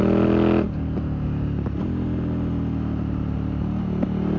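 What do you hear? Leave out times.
KTM 1290 Super Duke R's V-twin through an SC-Project exhaust, ridden hard: the revs climb in long pulls and fall sharply each time the throttle shuts, with a few quick blips and shifts early on.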